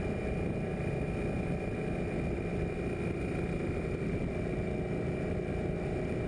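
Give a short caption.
Suzuki M800 cruiser's V-twin engine running under way at a steady road speed.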